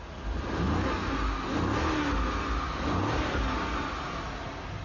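BMW 750Li ActiveHybrid's twin-turbo V8 revved from idle, about three rising blips in quick succession that then settle back toward idle, heard at the exhaust. The revving is a smoke test for oil burning.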